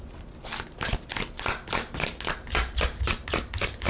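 A deck of tarot cards being shuffled by hand: a quick run of card slaps and flicks, about four or five a second, starting about half a second in.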